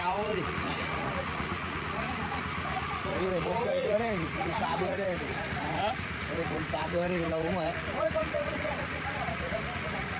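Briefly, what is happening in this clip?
A công nông tractor's single-cylinder diesel engine running steadily with an even low throb as it drives a water pump, with people's voices calling over it.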